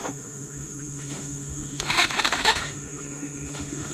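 Rod and reel being cast and worked: a brief clatter of handling noise about two seconds in, over a steady low hum and a steady high insect drone.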